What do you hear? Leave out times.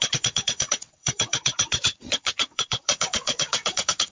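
DCA electric trim router running and cutting into wood with a steady high whine.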